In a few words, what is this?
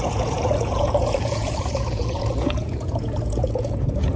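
water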